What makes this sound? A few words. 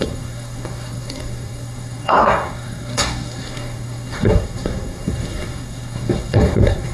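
stand mixer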